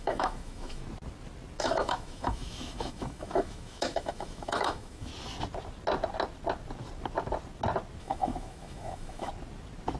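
Metal wrench working a 10 mm bolt on the rear parcel-shelf trim, with irregular sharp clicks and short scrapes of metal and plastic as it is fitted and turned. The clicks come in clusters during the first half and grow smaller and quieter near the end.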